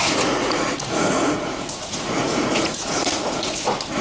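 Soft, irregular scraping and smearing of a jam filling being spread and levelled over rolled-out dough, with one sharp click a little over three seconds in.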